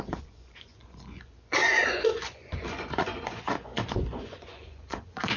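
Slime squishing and popping under a bare foot as it presses on and lifts off: a run of wet clicks and crackles, loudest about one and a half seconds in.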